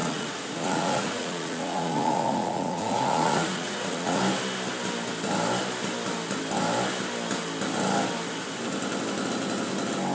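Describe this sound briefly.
1965 Raleigh Runabout moped's small single-cylinder two-stroke engine running on its stand, revved up and down over and over with the pitch rising and falling.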